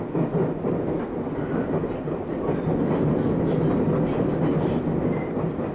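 Running sound heard inside motor car KuMoHa 221-70 of a JR West 221 series electric train: a steady rumble of wheels on rail with scattered clacks.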